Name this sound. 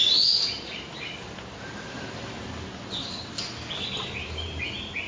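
songbird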